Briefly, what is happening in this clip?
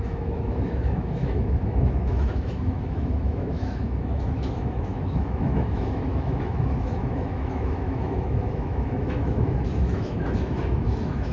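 Container wagons of a freight train rolling past close by: a steady low rumble of wheels on rail, with irregular clicks and knocks from the wheels and couplings.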